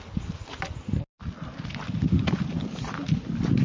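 Footsteps crunching on a gravel dirt road while walking, an irregular run of short thuds and scrapes. The sound cuts out completely for a moment just over a second in, and the steps come louder after it.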